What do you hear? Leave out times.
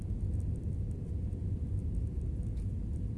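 Airliner cabin noise on final approach: a steady low rumble of engines and airflow heard inside the cabin, with a faint steady hum above it.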